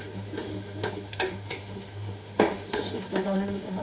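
A wooden spatula scraping and knocking against an aluminium pot as onion, garlic and ginger paste sizzles in oil, fried until the oil comes up. About half a dozen sharp knocks of the spatula, the loudest a little past halfway, sit over a steady sizzle and a low hum.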